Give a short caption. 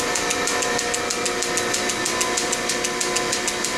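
1906 Hendey lathe running on its flat-belt drive from an overhead countershaft: a steady mechanical whine with a fast, even ticking.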